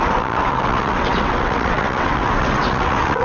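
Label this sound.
outdoor ambience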